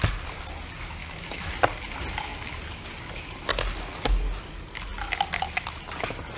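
Backgammon checkers and dice clacking on a wooden board, and a game clock's button being pressed: a series of sharp clicks and knocks, with a quick cluster of clicks about five seconds in.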